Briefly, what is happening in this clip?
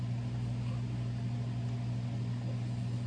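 A steady, low electrical hum with a faint hiss, from a running appliance or machine in the room.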